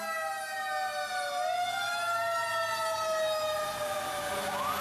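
Fire engine sirens wailing as the trucks pass. One siren slides slowly down in pitch, while another rises about a second in and again near the end, falling away slowly each time. A low truck-engine rumble runs underneath.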